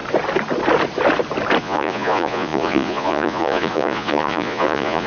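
Lake water lapping and slapping against the hull of a small boat, an irregular run of short splashes over a soft wash of water.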